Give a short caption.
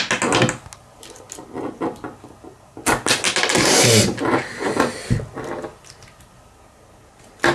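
Hard plastic K'nex pieces clicking and rattling against each other as hands fit rods, connectors and gears into a whisk mechanism, in about seven short clusters of clicks with pauses between.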